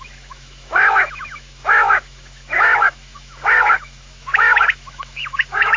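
Quail calls: six loud nasal calls of several stacked pitches, about one a second, with faint short chirps between them. A steady low hum runs underneath.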